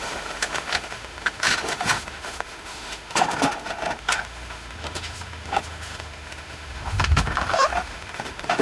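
Rain pattering on a tent flysheet and awning, with scattered knocks and clinks from cooking gear being set out.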